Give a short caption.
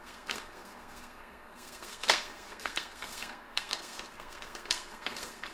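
Paper rustling with scattered small clicks and taps as a wooden picture frame is handled and a sheet of paper is taken out and looked over.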